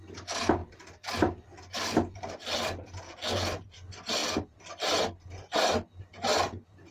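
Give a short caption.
Pole lathe hollowing a cherrywood bowl.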